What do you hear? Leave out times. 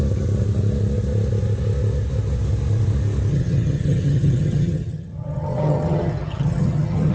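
Mazda RX-7 rotary (Wankel) engines in a string of short clips. First a car accelerates, its pitch climbing and dropping back several times.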